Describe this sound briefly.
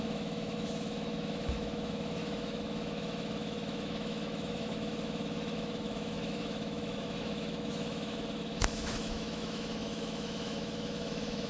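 Steady machine hum of a sewing-machine workshop, one constant pitched drone throughout.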